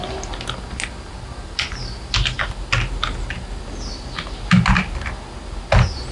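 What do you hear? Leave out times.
Irregular keystrokes on a computer keyboard, mostly soft.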